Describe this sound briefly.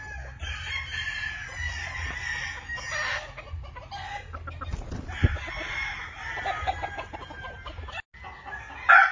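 Gamefowl roosters crowing and clucking, several birds calling over one another.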